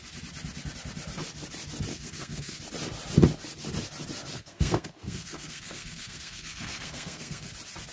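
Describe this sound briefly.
A gloved hand sanding a sheet of MDF by hand, rubbing in quick, even back-and-forth strokes.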